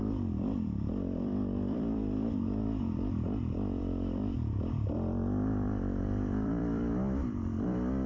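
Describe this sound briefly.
Dirt bike engine under way on a trail, revving up and down over and over as the throttle is opened and closed.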